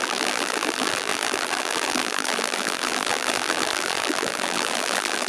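Shallow rocky brook babbling steadily over stones.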